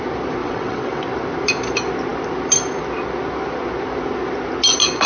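Utensils clinking against a stainless steel pot and dishes: a few light taps, then a quick cluster of louder clinks near the end, over the steady bubbling of creamy soup simmering in the pot.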